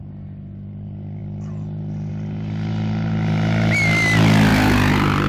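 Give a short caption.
Three racing motorcycles passing at speed one after another: each engine grows louder, peaks as it goes by and falls away.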